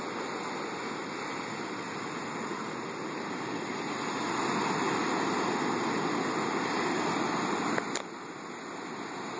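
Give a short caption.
Heavy surf from a hurricane's storm surge breaking and washing up a sandy beach.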